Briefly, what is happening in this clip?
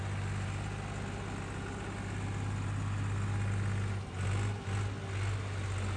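Diesel farm tractor engine working under load as it pulls a brick-loaded trolley through mud.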